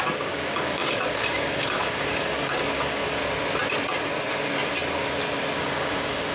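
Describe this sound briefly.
Steel clutch plates of an 8F40 automatic transmission clinking as they are set one by one onto the clutch hub: irregular light metallic clicks and clinks over a steady background hum.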